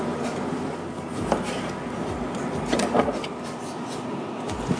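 A kitchen knife slicing a roll of pastry dough on a plastic cutting board, giving a few soft knocks, about one every second or two, over a steady hum of background noise.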